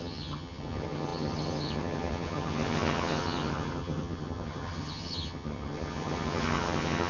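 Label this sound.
ocean waves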